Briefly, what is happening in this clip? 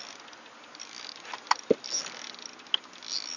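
Fishing reel being cranked, a faint high clicking whir in several short spells, with a few sharp single clicks between them.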